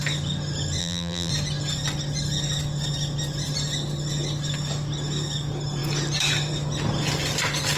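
A spoon clicking and scraping against a plastic bowl as a thick mayonnaise-and-mustard marinade is stirred, starting with a sharp click about six seconds in. Before that only a faint steady hum and a faint high chirping are heard.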